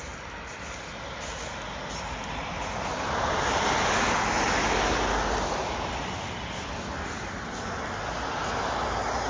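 A road vehicle driving past on the street: tyre and engine noise swells about two and a half seconds in, is loudest around the middle, then slowly fades.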